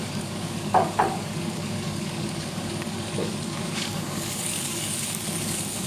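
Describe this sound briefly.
Sliced bitter melon and beaten egg sizzling steadily in a nonstick frying pan, with a few sharp clicks.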